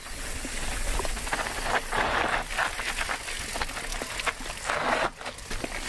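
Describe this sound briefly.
Scott Spark RC 900 WC cross-country mountain bike coasting down rough, rocky singletrack: tyres crunching over loose gravel and rock, with many sharp knocks and rattles from the bike over the bumps, and a low rumble of wind on the microphone.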